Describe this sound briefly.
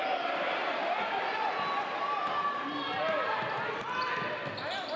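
Live sound of an indoor basketball game: the overlapping, unintelligible voices of the crowd and players in the gym, with a basketball bouncing on the hardwood court.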